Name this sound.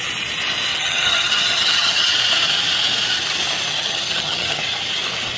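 toy train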